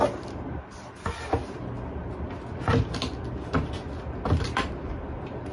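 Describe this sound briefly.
Foam board being cut with a scalpel and handled on a cutting mat.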